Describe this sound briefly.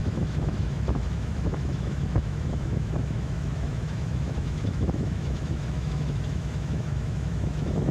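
Steady low drone of a motor boat's engines heard from on board, with wind buffeting the microphone.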